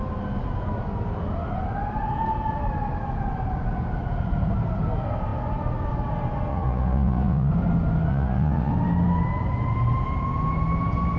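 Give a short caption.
Fire engine siren wailing.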